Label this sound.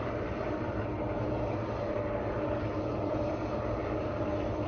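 roller blind motor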